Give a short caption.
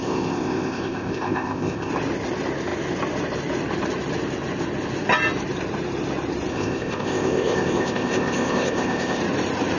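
Engine of a truck-mounted borewell drilling rig running steadily, with a few sharp metallic clinks.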